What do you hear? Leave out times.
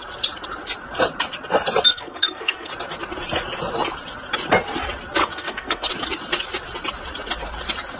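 Close-up eating sounds: chewing and mouth smacks on a pan-fried scallion pancake and stir-fried greens, with chopsticks clicking against ceramic dishes.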